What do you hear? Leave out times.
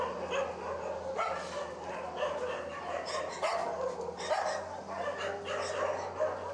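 A group of rescued stray dogs barking over one another, a dense chorus of overlapping barks with no break.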